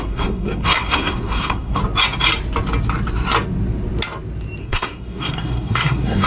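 Short, irregular scraping and rubbing strokes from hand work on a metal bicycle frame, several a second, with one sharp metallic click about five seconds in.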